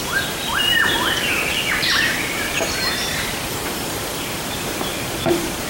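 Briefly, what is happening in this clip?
Several wild birds chirping and calling in jungle trees: short, scattered calls.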